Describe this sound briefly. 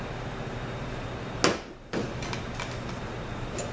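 Steel and friction clutch plates from a 5L40E transmission clinking against each other and against the steel clutch drum as the clutch pack is handled and stacked.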